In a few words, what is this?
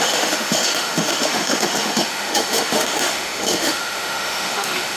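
blade on metal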